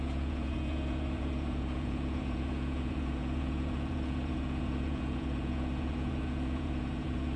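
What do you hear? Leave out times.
Tracked combine harvester's diesel engine running steadily as the machine drives up to and onto the loading ramps.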